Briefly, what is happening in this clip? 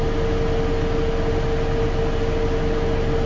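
Steady machine drone, an even rushing noise with one constant mid-pitched hum in it, unchanging in level.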